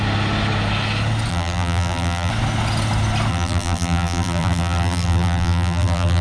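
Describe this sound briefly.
Shantui crawler bulldozer's diesel engine running steadily as it pushes soil.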